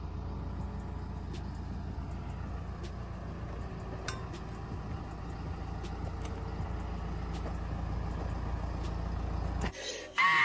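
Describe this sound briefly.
Claas tractor's diesel engine running steadily, slowly growing louder.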